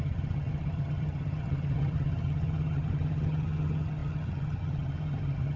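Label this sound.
motorcycle engine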